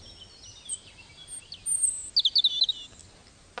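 Birds chirping: a few thin, high calls, then a quick run of short notes about two and a half seconds in.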